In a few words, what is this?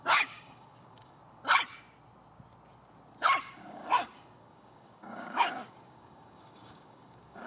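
dog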